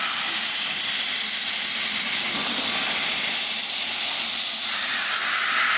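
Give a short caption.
Steady steam hiss from a Rhodesia Railways 16A class Garratt standing in steam, swelling and easing now and then.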